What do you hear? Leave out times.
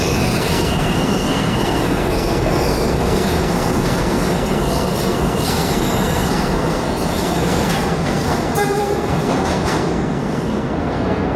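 R160 subway train pulling out of an underground station and running off into the tunnel: a loud, steady rumble of steel wheels on rail.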